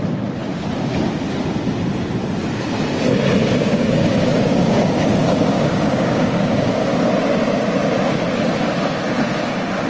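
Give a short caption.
Ocean waves breaking in a steep shore break and washing up the sand, a continuous surf roar.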